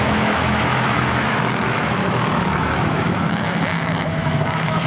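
A pack of street stock race cars running at racing speed around the oval, their engines making a loud, steady drone.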